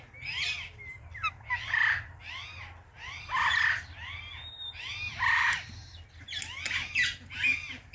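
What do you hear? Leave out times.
Parakeets squawking, Indian ringnecks and an Alexandrine: many short harsh calls, often in quick runs of two or three.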